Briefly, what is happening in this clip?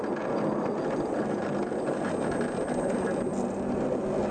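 A 5-inch gauge ride-on Whitcomb locomotive running along its track: a steady mechanical hum with a slightly wavering tone, over a rumble from the drive and the wheels on the rails.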